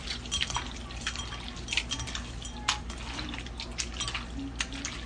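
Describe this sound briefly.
Wet squishing and scattered small clicks as raw conch meat is rubbed and squeezed by hand with lime pieces in a glass bowl, with occasional clinks against the glass.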